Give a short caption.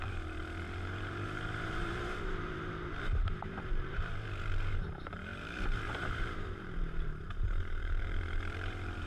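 Kawasaki KLX110 pit bike's small single-cylinder four-stroke engine being ridden hard, its pitch rising and falling again and again as the throttle is opened and rolled off through the turns.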